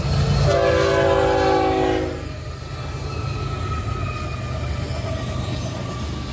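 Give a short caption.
Florida East Coast Railway freight locomotive's air horn sounding the grade-crossing signal, a chord of several notes: long, long, short, long.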